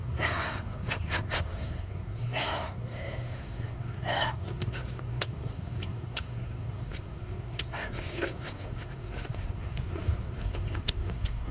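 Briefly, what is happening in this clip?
A person eating grilled fish and bamboo shoots by hand: chewing and lip-smacking clicks.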